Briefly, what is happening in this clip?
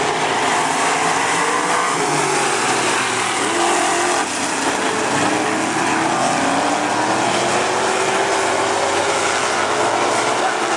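A field of Super Street dirt-track race cars running around the oval, their engine notes rising and falling as cars pass.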